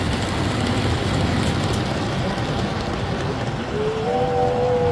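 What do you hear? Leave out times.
S gauge model trains running on the layout track: a steady rumble of wheels and motors, with the chatter of people in the hall.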